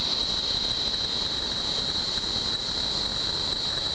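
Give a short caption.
Helicopter running on the ground with its rotor turning: a steady loud rush of engine and rotor noise with a constant high whine on top.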